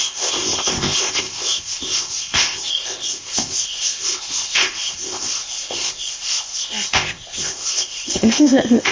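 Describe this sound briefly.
A wooden spatula scraping and stirring thick refried black beans in a large metal pan over a wood fire, in repeated strokes over a steady frying hiss, as the beans are turned and cooked down to a paste.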